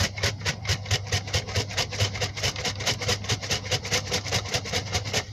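Nash plastic bait bucket of wet particle mix (hemp, sweetcorn, krill) shaken back and forth to mix it, the bait knocking and swishing inside about five times a second. The shaking stops shortly before the end.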